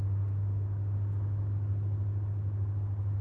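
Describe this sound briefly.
Car engine and tyre noise heard from inside the cabin while driving.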